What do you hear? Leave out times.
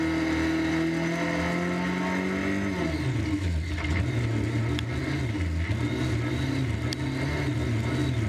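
A 1300 stock car's 1300cc racing engine heard from inside the cabin at race speed.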